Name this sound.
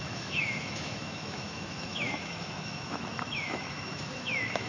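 animal call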